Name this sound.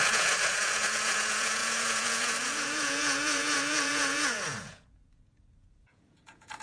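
blender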